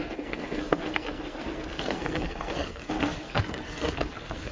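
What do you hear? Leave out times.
Trek mountain bike rattling over rocky singletrack: tyres crunching on loose rock and gravel, the frame and drivetrain clattering continuously, with sharp knocks at a few bigger bumps.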